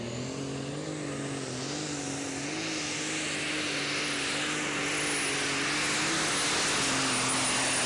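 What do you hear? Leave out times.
Light super stock pulling tractor running at full throttle under load as it drags the sled down the track.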